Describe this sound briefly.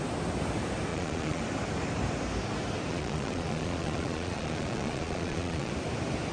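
Fast river water rushing and churning in standing waves just below a weir: a loud, steady whitewater rush.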